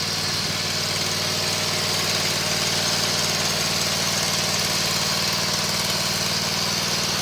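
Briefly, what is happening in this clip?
John Deere Z425 zero-turn mower's engine idling steadily, an even low-pitched running note that holds the same pitch throughout.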